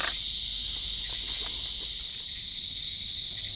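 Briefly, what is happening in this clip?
Dense insect chorus.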